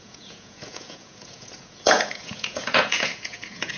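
Hollow milk-chocolate egg snapped open by hand: one sharp crack about halfway through, then a few smaller crackles as pieces of the thin shell break away from the plastic capsule inside.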